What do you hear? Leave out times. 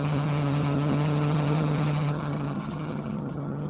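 Motorcycle engine running under way, its pitch rising and falling again and again as it speeds up and eases off, over a steady rush of wind and road noise.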